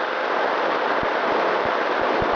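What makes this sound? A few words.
model airplane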